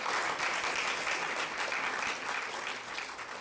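An audience applauding, many people clapping at once, fading out near the end.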